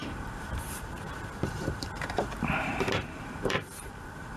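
Hands moving paper and small crafting pieces about on a work mat: soft rustling and sliding, with a brief scrape and then two sharp taps, about half a second apart, as things are set down.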